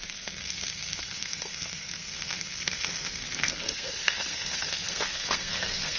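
Fish frying in a cast-iron skillet over a wood fire: a steady sizzle with scattered small pops and crackles.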